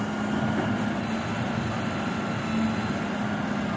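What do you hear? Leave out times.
Hitachi wheeled excavator's diesel engine running steadily as it digs and loads soil into a tractor trolley, with a few sharp knocks now and then.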